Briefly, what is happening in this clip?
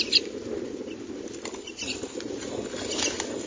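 Myna chicks shifting and fluttering in a nest of dry grass.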